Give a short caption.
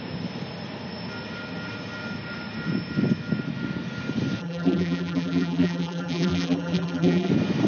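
Diesel-electric locomotive, a GE AC44CW, approaching: a steady low engine rumble that grows louder.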